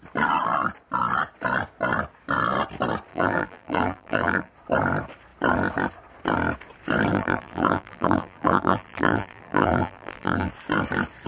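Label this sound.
wild boar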